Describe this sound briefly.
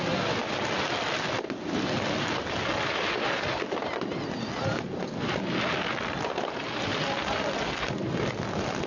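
Aerial fireworks shells bursting one after another: many sharp bangs over a continuous hiss.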